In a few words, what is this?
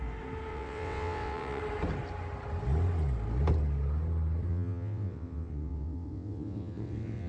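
car engine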